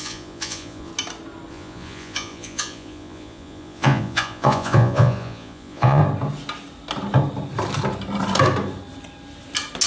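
Scattered knocks and clatter with stretches of scraping as a wooden chest and things around it are moved and handled, busiest in the middle; a faint steady hum underneath.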